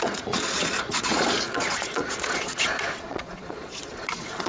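Irregular knocks and clicks of gear being handled in a small boat as a landing net is grabbed and put into the water during a fish fight.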